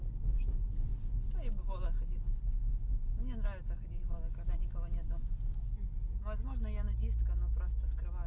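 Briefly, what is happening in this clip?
Steady low road and engine rumble inside a moving Toyota car's cabin.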